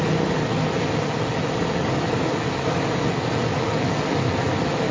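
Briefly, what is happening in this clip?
A steady machine roar with a faint hum, unchanging in level and pitch.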